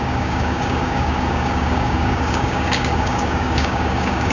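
A steady mechanical hum with a few faint ticks and crinkles, from a small plastic seal-kit package being worked open.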